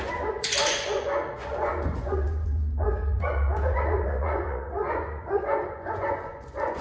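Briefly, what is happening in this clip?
German Shorthaired Pointer puppy whining and yipping in quick runs of short high-pitched cries.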